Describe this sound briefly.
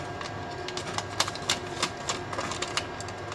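Plastic label sticker crinkling and clicking as it is pressed and wrapped back around a Samsung Note 4 battery.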